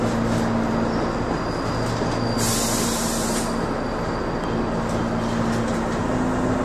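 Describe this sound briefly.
Electric commuter train running into a station and braking to a stop, heard from inside the driver's cab: a steady running rumble with a low motor hum, broken by three bursts of air hiss.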